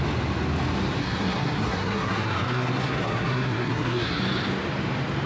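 A steady low engine hum under an even wash of outdoor background noise, with no distinct events.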